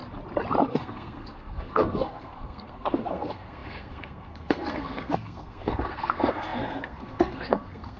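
Paddle strokes from a paddle board: about six splashes and swishes of the blade in the water, roughly one every second and a half, a couple with a sharp knock.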